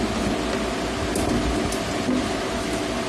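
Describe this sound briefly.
Plastic ink tank of an inkjet printer being lifted out and handled: several knocks and plastic clatters.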